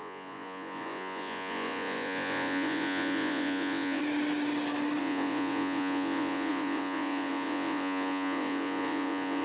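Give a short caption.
Self-propelled tobacco harvester running.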